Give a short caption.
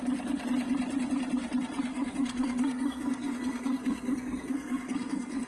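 Peter KL GN30-2A single-needle, three-thread carpet overlock sewing machine running steadily while it overseams a carpet edge. It makes a low hum that pulses rapidly and evenly with the stitching.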